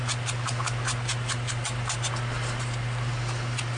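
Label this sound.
ink dauber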